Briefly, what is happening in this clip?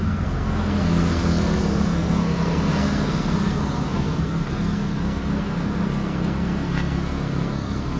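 Street traffic: vehicle engines running close by with a steady hum, and several vehicles passing.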